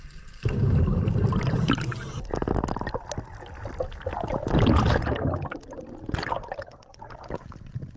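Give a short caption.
Scuba diver's exhaled bubbles from the regulator gurgling, heard underwater: a steady low rumble.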